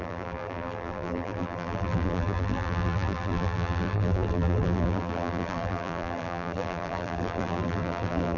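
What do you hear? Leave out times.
Golf cart driving along a gravel road: a steady rumble of the cart and its tyres on gravel, with wind buffeting the microphone in gusts at times.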